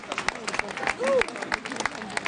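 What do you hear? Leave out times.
A small group of people clapping, with the separate claps distinct and irregular.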